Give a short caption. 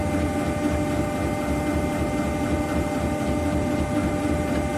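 Industrial machinery running steadily: a constant hum with several steady whining tones that do not change throughout.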